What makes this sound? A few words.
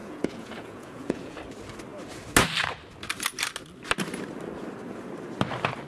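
gunshot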